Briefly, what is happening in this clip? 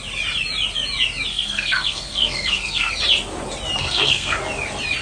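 Chicks peeping.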